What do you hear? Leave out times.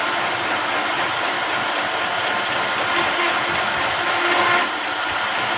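Electric horizontal band sawmill running, its band blade cutting lengthwise through a log with a steady, hissing saw noise.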